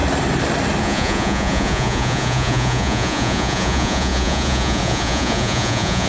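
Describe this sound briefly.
Eurocopter Écureuil helicopter running on the ground: a steady low rotor and engine hum under a thin, high turbine whine that slowly drops in pitch.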